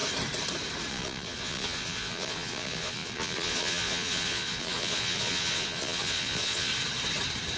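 DoorKing 9100 slide gate operator running, its motor and drive moving the gate through its position-counting cycle. Steady mechanical running with a faint high whine and one short clack a little under three and a half seconds in.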